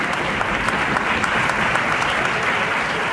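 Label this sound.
applause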